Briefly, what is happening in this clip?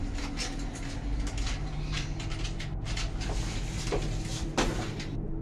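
Otis Gen2 machine-room-less traction elevator car travelling in its shaft, heard from inside the car.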